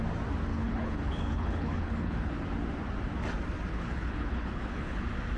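Steady city road traffic: a continuous low rumble with engine hum from cars on the riverside road.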